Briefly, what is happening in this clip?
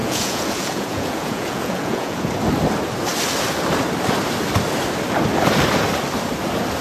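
Choppy sea waves washing and breaking, with strong wind buffeting the microphone.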